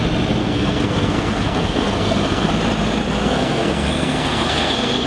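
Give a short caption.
Krone BiG X 650 forage harvester chopping maize, a loud steady machine noise.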